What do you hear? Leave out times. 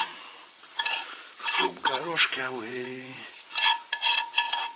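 A metal spoon stirring and clinking against a metal cooking pot, each knock leaving a short ringing tone.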